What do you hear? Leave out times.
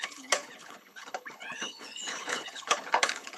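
Green bamboo poles knocking and clattering against one another in quick, irregular knocks as they are handled and fitted into a raft.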